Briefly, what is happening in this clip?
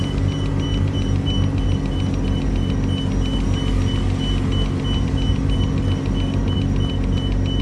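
Mercedes-Benz tractor unit's diesel engine running at low revs while reversing a container trailer, heard from inside the cab.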